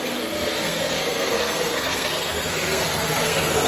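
A Lima OO gauge GWR railcar model's motor bogie running at slow speed under DCC control. It makes a steady whirring hum along the track that slowly grows a little louder.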